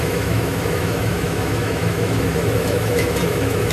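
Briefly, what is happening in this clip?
Luchi deep-frying in hot oil in a kadai: a steady sizzle and bubbling, with a low steady hum underneath.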